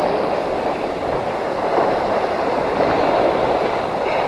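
Sea waves washing and foaming over shore rocks, a soft rushing noise that swells and eases.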